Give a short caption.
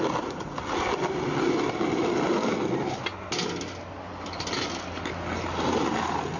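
Skateboard wheels rolling on rough asphalt.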